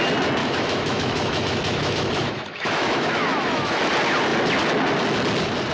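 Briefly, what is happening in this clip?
Gatling gun firing long rapid bursts in a western film's soundtrack.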